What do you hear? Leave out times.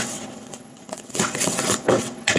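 Small jewelry packaging being handled: crinkling and rustling.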